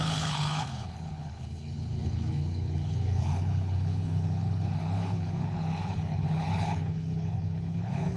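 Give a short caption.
Mud bog truck engines revving hard as the trucks churn through a mud pit, the pitch rising and falling again and again.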